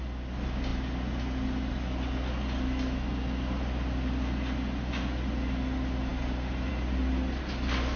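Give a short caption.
Construction-site diesel engine running.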